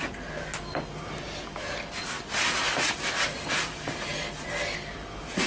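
Hands pressing and rubbing balls of dough flat on a floured wooden board: soft scuffing strokes, heaviest in the middle and again near the end, with a couple of light taps about half a second in.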